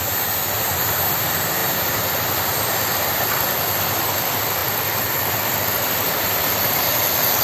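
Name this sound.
model train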